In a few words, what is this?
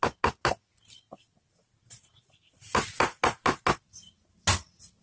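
chisel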